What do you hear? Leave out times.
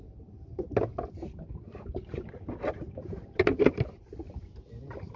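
Water lapping and slapping against the hull of a small wooden boat, with a steady low rumble of wind on the microphone.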